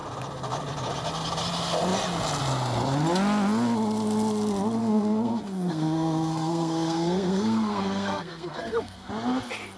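A rally car's engine at full throttle on a gravel stage as it approaches and passes. The note climbs, then drops back at each gear change, and breaks up and fades near the end as the car drives away.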